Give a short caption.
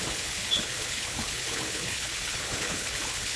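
Bone-in beef steak searing in a nonstick skillet: a steady sizzle, with a few sharp pops.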